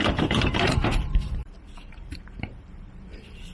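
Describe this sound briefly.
Handling noise.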